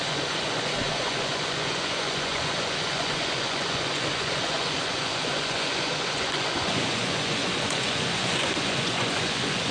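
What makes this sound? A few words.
running water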